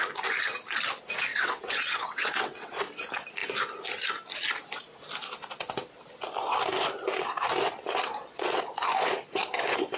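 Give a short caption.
Mouthfuls of frosty shaved ice being bitten and chewed: a dense, steady run of crisp crunches.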